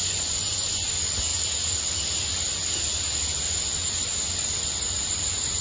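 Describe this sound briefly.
Steady high-pitched drone of insects calling in the trees.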